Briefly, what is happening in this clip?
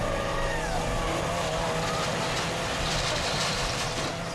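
Formula One race car's V10 engine held at high revs.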